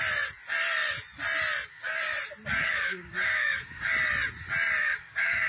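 Crow caws: a loud, evenly paced series of about nine calls, roughly one and a half a second.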